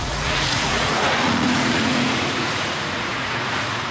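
A car driving past on a wet street: tyres hissing on the wet road, swelling to a peak about one and a half seconds in and then fading.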